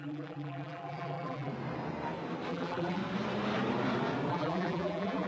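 T-50i Golden Eagle jet flying close by, its engine noise growing steadily louder with sweeping, swooshing shifts in pitch as it approaches.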